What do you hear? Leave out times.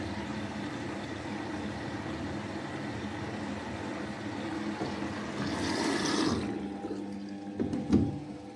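Water rushing through an Indesit front-loading washing machine.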